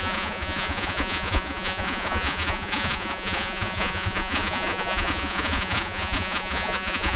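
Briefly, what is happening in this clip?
Covered grain hopper wagons of a freight train rolling past, their wheels clattering steadily over the rail joints in a dense run of clicks.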